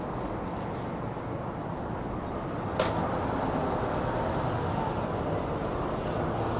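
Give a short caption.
Steady city road traffic, cars and buses passing on a busy avenue.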